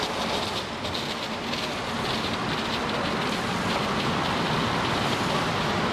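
Empty motor-driven steel car turntable rotating, giving a steady rolling rumble and rattle from its drive and support wheels.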